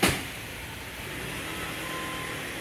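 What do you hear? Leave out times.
Steady background road-traffic noise.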